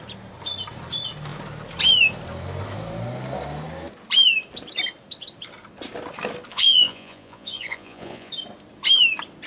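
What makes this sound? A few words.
red siskin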